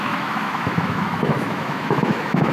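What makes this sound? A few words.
fireworks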